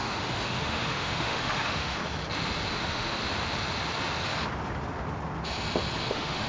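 Steady background hiss, its upper part dropping out for about a second midway, with a couple of faint clicks around five and a half seconds in.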